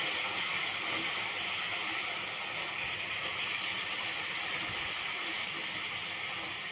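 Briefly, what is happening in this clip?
Freshly washed flat beans (chikkudukaya) sizzling in hot oil in a frying pan: a steady hiss that starts abruptly as they go in.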